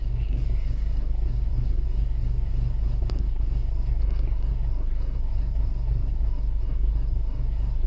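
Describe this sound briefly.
Car engine idling with a steady low hum; birds chirp briefly a few times.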